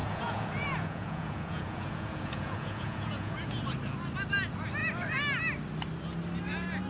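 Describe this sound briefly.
A steady low motor drone that rises and falls in pitch a few times.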